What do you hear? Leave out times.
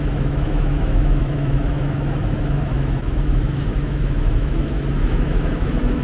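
Small open boat's outboard motor running steadily at cruising speed, a low even hum over a hiss of wind and water rushing past the hull.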